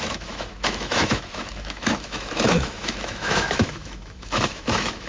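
Outer leaves being torn and peeled off a head of napa cabbage by hand: a run of crisp snapping and crinkling.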